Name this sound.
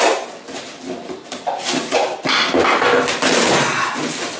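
packing tape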